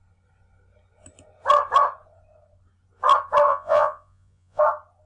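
A dog barking six times: a pair of barks, a run of three, then a single bark.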